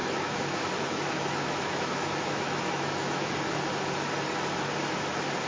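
Steady mechanical hum with a hiss, level and unchanging, with no distinct clicks or knocks.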